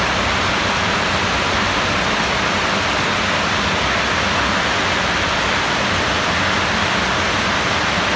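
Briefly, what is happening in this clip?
Nomizo Falls, a small waterfall spilling over rock ledges into a pool, giving a steady rushing sound.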